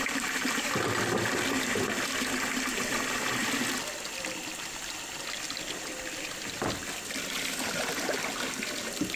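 Rice being washed by hand in a plastic basin, the water sloshing as the grains are swished, while a tap runs into a plastic dipper. The sloshing dies down about four seconds in, leaving the running water and a few light knocks.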